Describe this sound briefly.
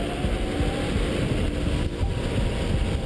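Heavy wind rushing over a helmet-mounted camera on a DeWalt 84V electric go-kart at speed, with the kart's electric motor whining faintly underneath.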